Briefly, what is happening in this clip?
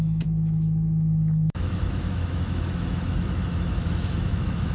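Car engine and road noise heard inside the cabin while driving.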